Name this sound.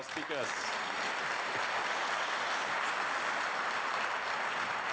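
applause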